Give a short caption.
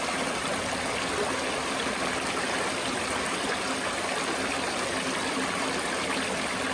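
Shallow creek water rippling and splashing steadily over low, flat rock ledges.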